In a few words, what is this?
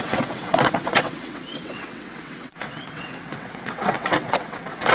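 chopping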